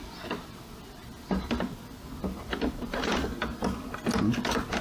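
Plastic cover panel on the underside of an Epson L120 inkjet printer being pushed and snapped back into place: a string of irregular plastic knocks, clicks and scrapes, busier in the second half.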